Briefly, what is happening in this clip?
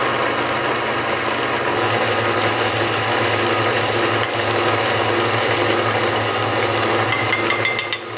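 Electric stand mixer running steadily with its dough hook, kneading yeast bread dough until it is smooth and the gluten has developed.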